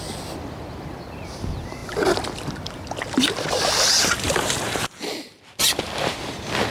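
A hooked fish splashing at the water's surface and water sloshing as it is drawn into and lifted out in a landing net, in irregular bursts from about one and a half seconds in.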